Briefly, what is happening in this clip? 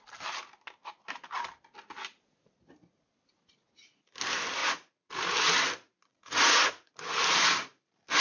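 Hand-worked scraping and rubbing on wood.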